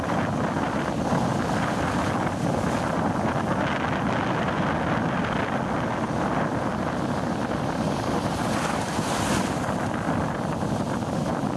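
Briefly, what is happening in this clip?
Ocean surf breaking and churning in a steady, continuous rush, with wind buffeting the microphone.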